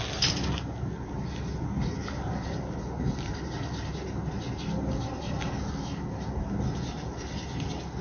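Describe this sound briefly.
Marker pen writing on a whiteboard: faint rubbing, squeaking strokes with small ticks.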